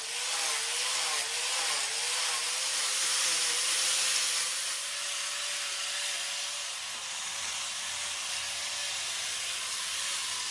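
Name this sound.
angle grinder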